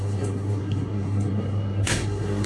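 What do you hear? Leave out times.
Cardboard shipping box being handled.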